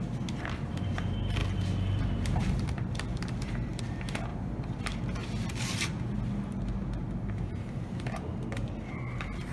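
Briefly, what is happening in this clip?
Depron foam parts being handled and hot-glued: scattered small clicks and rubbing as the glue gun is worked along the foam seam.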